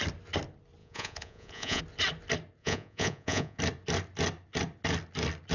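Hand screwdriver turning a screw through a wooden plaque into a skull, each turn giving a short rasping click. The clicks are irregular at first, then settle after about two seconds into an even rhythm of about four a second.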